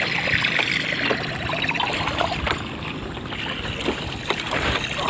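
Water lapping and trickling against a small boat's hull, with a few light clicks.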